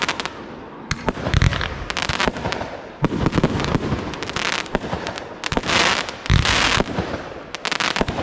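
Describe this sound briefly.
Fireworks display: shells and cakes firing and bursting with sharp bangs, with hissing swells between the reports.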